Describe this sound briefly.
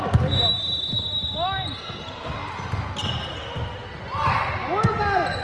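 Gym noise during a basketball game: indistinct shouts from players and spectators, with a ball dribbling and sneakers squeaking on the hardwood, echoing in the large hall.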